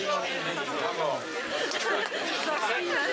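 Chatter of a crowd of spectators, several people talking at once with no one voice standing out.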